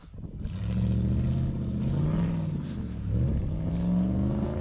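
An off-road truck engine revving up and easing off twice while driving across sand.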